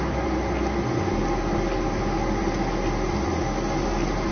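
Minced garlic frying in olive oil in a pan on a lit gas burner: a steady sizzle over a low hum, with no distinct knocks.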